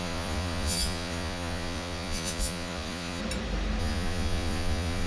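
Light metallic clinks of clutch plates being handled and set into a JF506E automatic transmission's aluminium case: one about half a second in, a quick run of three near the middle, and one more shortly after, over a steady low hum.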